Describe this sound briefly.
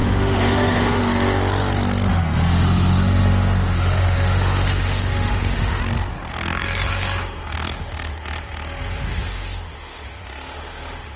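Arctic Cat TBX ATV on snow tracks driving through deep snow, its engine revving and changing pitch.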